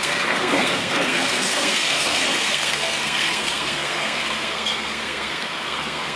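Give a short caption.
Liebherr R944 demolition excavator's diesel engine and hydraulics working under load while broken concrete and debris crash, scrape and rattle down from the building it is tearing apart. A steady mechanical din that swells several times, with a few sharper knocks.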